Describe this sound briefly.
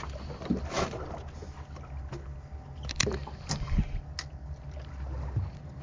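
A fishing boat's engine idles with a low steady hum.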